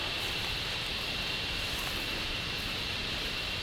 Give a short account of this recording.
Killer cicadas, immensely shrieking, while trecking in the woods around Ban Huai Makhuea Som near the Myanmar border close to Mae Hong Son, Thailand. Ben is running an amazing refugees children school there, and offers informative and relaxing trecking tours.(theres another entry with this sound, it is wrongly located)